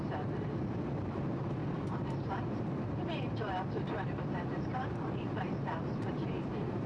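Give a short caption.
Steady in-flight cabin drone of an Airbus A340-300, the low hum of its four engines and the airflow.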